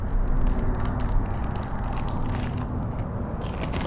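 Parts of a pneumatic wiper motor being handled and fitted by hand, with scattered light clicks and crinkling over a steady low rumble.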